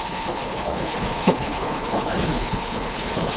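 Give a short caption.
Passenger train running on rails, heard from inside the carriage: a steady rush of running noise with a few sharp clicks from the wheels and a thin steady whine.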